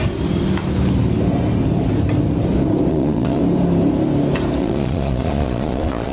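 Shallots coated in cornflour deep-frying in a wok of hot oil, making a steady, loud frying noise, with a few sharp clinks of the metal spatula against the wok as they are stirred.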